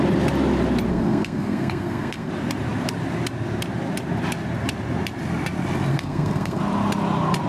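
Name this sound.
fish scaling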